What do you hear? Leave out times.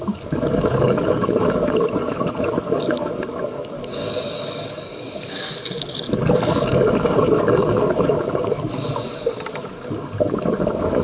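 Scuba diver breathing through a regulator underwater.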